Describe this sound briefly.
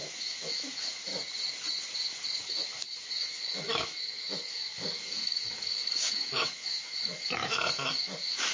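Crickets chirping in a steady, fast pulsing trill at two pitches. Close by are a puppy and a kitten snuffling and scuffling.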